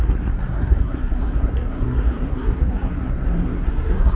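City street traffic: a steady low rumble of passing vehicles, with a faint engine hum rising out of it through the middle.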